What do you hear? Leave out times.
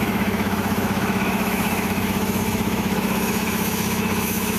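An engine idling steadily, with an even low throb and hum that does not change.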